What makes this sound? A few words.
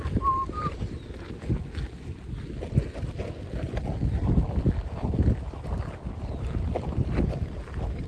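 footsteps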